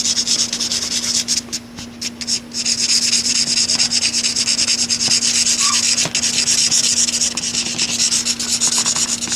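Rapid back-and-forth scribbling of a colouring stick on paper, a dry rubbing that goes on with a short pause about one and a half seconds in. A faint steady hum lies underneath.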